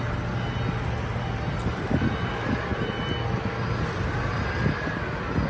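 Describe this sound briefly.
Forklift engine running as the truck reverses up a ramp.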